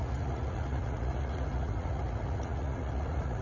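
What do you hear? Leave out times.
Carrier heat pump outdoor unit running with a steady low hum. Its coil is frozen up, and its defrost board's speed-up pins are shorted to force a defrost cycle.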